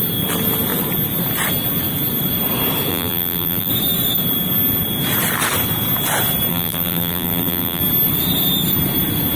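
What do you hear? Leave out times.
Outdoor ambience: a steady high-pitched buzz held throughout, with a few brief clicks and rustles of handling.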